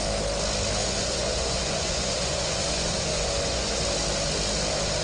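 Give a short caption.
Cessna 208B Caravan's Pratt & Whitney PT6A turboprop engine and propeller running steadily at low taxi power, heard from inside the cockpit as an even hum with hiss.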